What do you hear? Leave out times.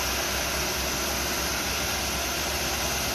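Diesel engines of a Doosan 140W wheeled excavator and a Massey Ferguson 385 tractor running with a steady heavy drone.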